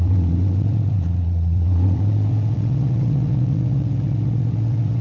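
Off-road rig's engine running hard under load on a rock climb, its revs stepping up about one and a half seconds in and holding steady.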